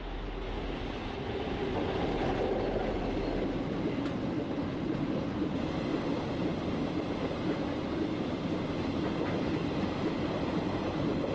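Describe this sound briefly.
Diesel locomotive hauling a train of empty aggregate hopper wagons passes close by.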